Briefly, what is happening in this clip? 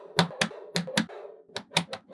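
Small magnetic balls clicking sharply as they snap together, in a quick, irregular run of clicks with short stretches of rattling between them.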